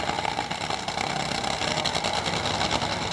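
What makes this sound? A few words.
dragster engine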